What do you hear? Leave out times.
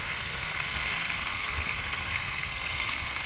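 Steady wind rushing over a body-mounted camera's microphone during a parachute descent.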